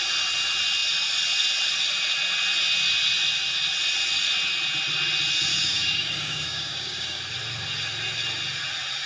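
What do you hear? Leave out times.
Cessna 680 Citation Sovereign's twin Pratt & Whitney Canada PW306C turbofans running at low thrust as the business jet taxis, a steady high whine over an even rush of engine noise.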